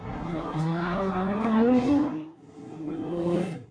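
A car engine revving hard, its pitch rising steadily for about two seconds before dropping away, then a second burst of revs that cuts off suddenly at the end.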